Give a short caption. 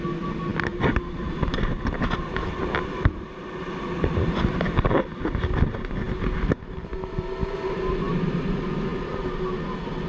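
Glider on aerotow: a steady rush of air with the drone of the towing aircraft's engine, and a faint tone wavering up and down, typical of a glider's audio variometer.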